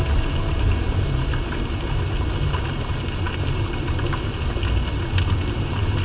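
Steady low rumble of underwater ambient sound on a dive camera, with a few faint scattered clicks.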